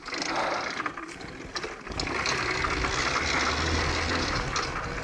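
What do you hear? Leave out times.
Homemade electric dirt bike being ridden over dirt and leaf-covered trail: a steady rush of wind on the microphone and tyre and chassis noise, with no engine sound.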